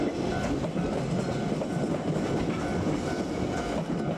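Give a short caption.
Japanese level-crossing warning bell ringing in a steady repeating ding, over the wheels and running gear of a JR Kyushu 817 series electric train clattering slowly over the rail joints as it passes.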